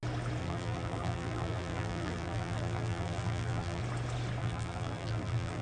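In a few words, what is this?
simmering pot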